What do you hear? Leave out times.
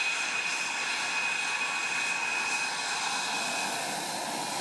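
Saab JAS 39 Gripen's jet engine, a Volvo RM12 turbofan, whining steadily as the fighter taxis close by.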